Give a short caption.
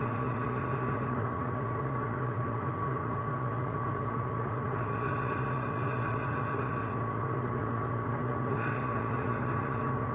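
Metal lathe running steadily with a constant hum and whine.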